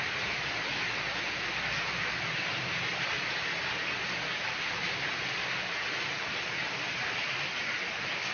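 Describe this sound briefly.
Heavy rain pouring down steadily, an even hiss of rainfall.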